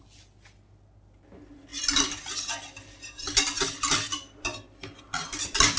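Wire whisk stirring milk, cream and milk powder in a stainless-steel saucepan: quick metal scraping and clinking strokes against the pan, starting about two seconds in.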